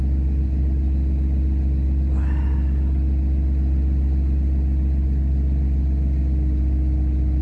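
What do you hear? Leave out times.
A motor running steadily.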